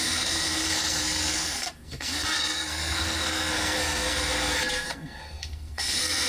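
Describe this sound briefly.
Electric drill spinning a wire brush against a steel differential cover, scrubbing off old gear oil and grime: a steady motor whine with a scratchy hiss.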